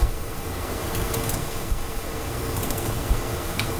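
Scattered clicks and taps of a computer mouse and keyboard, with a few dull thumps on the desk, over a low steady hum.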